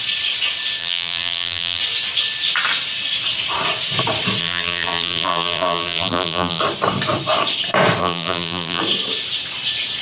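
Stone muller rubbed and rocked on a flat grinding stone (shil-nora), crushing mustard seeds with green chillies: irregular scraping with many small clicks and knocks, busiest from about 2.5 to 9.5 seconds in, over a steady hiss.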